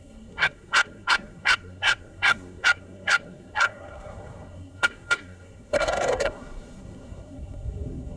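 A quick run of about nine sharp turkey yelps, then two more. About five and a half seconds in, a wild turkey gobbler gives one rattling gobble.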